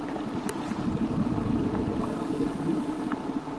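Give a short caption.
Underwater ambience picked up through a camera housing: a steady low drone with scattered sharp clicks and a few swells in level.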